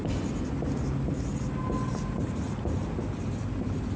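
Marker pen writing on a whiteboard: a string of short strokes and light taps about every half second, with a brief squeak about two seconds in.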